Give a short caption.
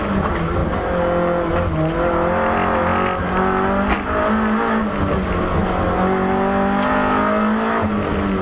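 BMW M3 E30 Group A rally car's four-cylinder engine at full race pace, heard from inside the cabin: it climbs in pitch through each gear and drops back at every shift, again and again.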